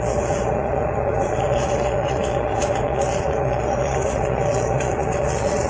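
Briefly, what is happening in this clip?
Steady background noise: a low rumble with a faint, steady hum and a few faint ticks.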